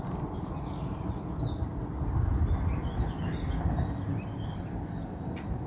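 Small birds chirping here and there, short high calls, over a low rumbling background noise.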